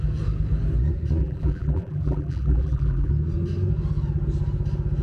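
A straight-piped V8 in a 1978 Puma GTE idling loud with a rapid, uneven pulsing beat, the car standing at the start line.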